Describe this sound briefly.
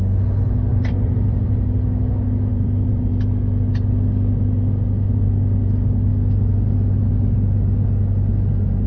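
Sling 4's Rotax 914 turbocharged four-cylinder boxer engine and propeller running steadily at low taxi power.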